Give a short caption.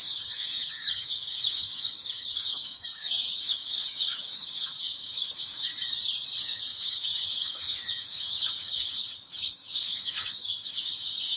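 Steady, high-pitched outdoor chorus of chirping birds.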